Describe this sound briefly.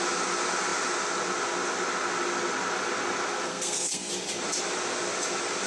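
Shop vacuum running with a steady whine.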